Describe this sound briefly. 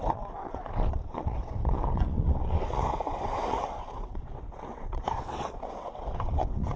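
Ice skate blades scraping and carving on outdoor rink ice, with the sharp clacks of hockey sticks on a puck scattered throughout. A heavy low rumble of moving air on the microphone runs under it.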